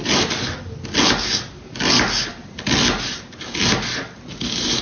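Knife slicing a raw onion into thin half-moons on a wooden cutting board, each stroke a short crisp rasp through the onion onto the wood, about one slice a second.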